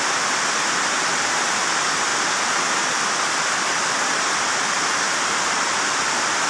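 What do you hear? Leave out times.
Heavy rain pouring down in a loud, steady hiss that never lets up, heard from under a corrugated metal roof.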